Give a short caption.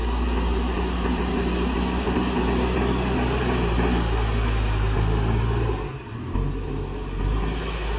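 JCB backhoe loader's diesel engine running steadily under load as the front bucket pushes a pile of soil.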